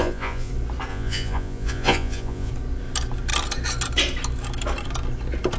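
Copper wires being bent and twisted together inside a steel electrical box, scraping and clicking against the metal in irregular small clinks, over a steady low hum.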